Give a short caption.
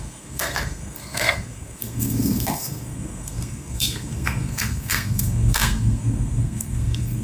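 Small screwdriver taking the screws out of a laptop hard drive's metal caddy: scattered sharp metallic clicks and taps at irregular intervals, with low handling rustle between them.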